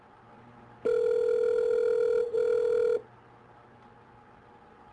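Telephone ringback tone on an outgoing call: one loud steady tone of about two seconds, starting about a second in, with a brief dropout partway through. It means the called phone is ringing. A faint steady line hum sits underneath.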